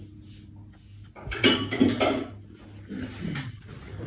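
Light handling noises: a fingertip pressing and smoothing acrylic caulk into a ceiling moulding joint, with a few small clicks and rubs from about one and a half seconds in and one more sharp click near the end.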